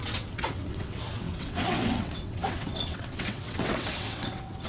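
Black nylon tool backpack being handled and its lid opened: rustling fabric and light clinks of the metal fittings, with a sharp click about four and a half seconds in.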